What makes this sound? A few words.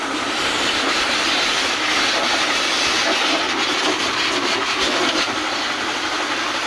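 water spray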